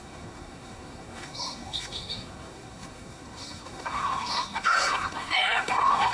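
A few faint high chirps, then from about three and a half seconds in domestic chickens break into loud, repeated, wavering squawks and clucks as they scatter.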